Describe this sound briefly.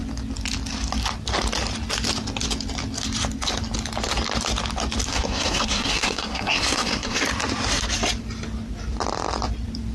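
Thin foil wrapper being peeled and crumpled off a chocolate ball.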